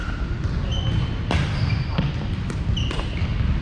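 Pickleball play on a hardwood gym court: sharp pops of paddles striking the plastic ball and the ball bouncing on the floor, several times a second or so apart, with short high sneaker squeaks between the hits over a steady low rumble.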